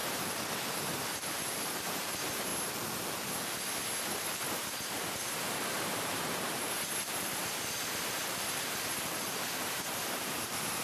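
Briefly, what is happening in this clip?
Swiwin 240-newton model jet turbine running.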